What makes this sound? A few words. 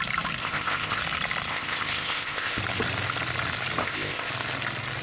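knife chopping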